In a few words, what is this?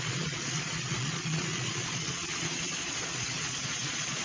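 spray gun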